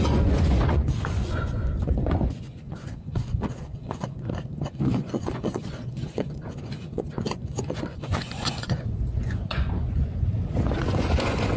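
Packed moulding sand being scraped and dug away with a steel trowel from a sand-casting flask over a freshly poured aluminium casting: a string of quiet, short crunching scrapes, thickening into a grainy rustle near the end.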